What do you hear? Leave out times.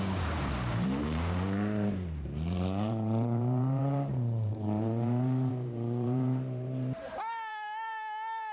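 Historic rally car engines on a special stage. First an engine accelerates hard, its pitch climbing in steps through the gears. After a cut, an engine revs up and down rapidly, again and again.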